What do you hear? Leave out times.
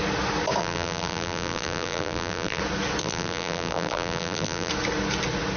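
Computer mouse clicks: about ten sharp clicks at uneven intervals, some as quick double-clicks.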